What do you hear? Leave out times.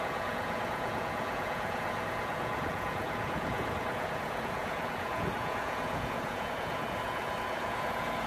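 Mercedes Actros 3236 K truck's diesel engine running steadily, driving the hydraulics as the concrete pump boom folds down.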